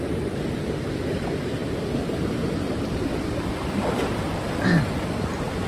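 Rushing stream water cascading over rocks in a steady roar. A brief human voice sound comes about five seconds in.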